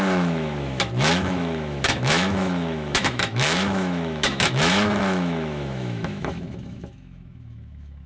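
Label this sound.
car engine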